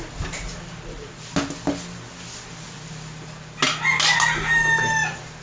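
A rooster crowing once, a drawn-out call about three and a half seconds in that dips slightly at the end. Two short knocks come shortly before it.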